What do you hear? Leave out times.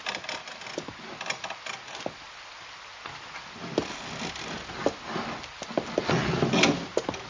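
A heavy wooden gate being knocked at and rattled. First comes a quick run of sharp knocks and clatters.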